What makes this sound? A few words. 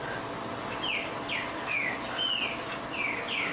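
pencil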